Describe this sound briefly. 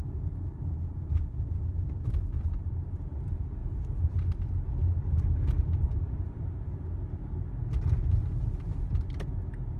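Steady road and engine rumble inside a moving car's cabin.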